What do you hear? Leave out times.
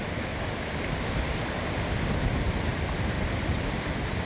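Wind buffeting the microphone over breaking surf on a beach, a steady rushing noise.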